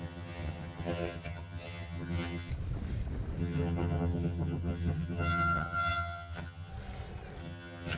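Wind buffeting the microphone of a bike-mounted action camera and the rumble of a cyclocross bike rolling over bumpy grass. A little past halfway come two short horn toots, and near the end a few sharp clanks.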